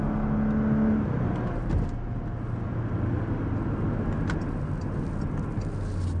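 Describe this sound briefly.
A 2018 Porsche Cayenne S.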